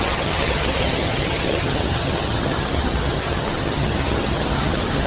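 Waterfall water rushing and splashing over rocks, a loud, steady hiss close to the microphone.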